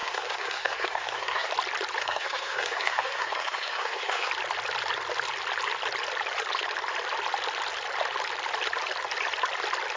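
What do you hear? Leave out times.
Steady rushing of flowing water, like a stream, even and unbroken throughout.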